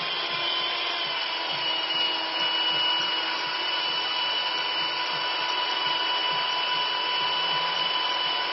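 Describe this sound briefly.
Remote-control MD500 scale helicopter in flight: a steady high whine from its motor and rotors.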